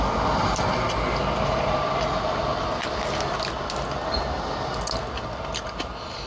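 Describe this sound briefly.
Close-up chewing and mouth sounds of someone eating, with a scatter of sharp clicks.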